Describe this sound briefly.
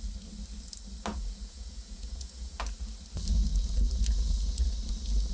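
Wood fire burning in a masonry stove's firebox.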